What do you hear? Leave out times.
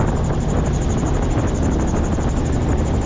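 Gyroplane engine and pusher propeller running steadily, with wind rushing past the open cockpit.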